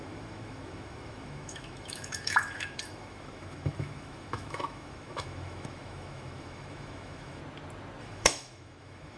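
Kitchen handling sounds as milk and ground cinnamon go into a ceramic bowl of eggs: a cluster of light clicks and clinks, a few small ticks, then two sharp taps about a second apart near the end, over a low steady hum.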